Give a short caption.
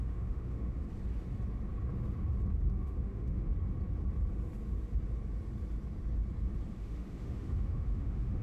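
Steady engine and road noise of a moving car, heard from inside the cabin.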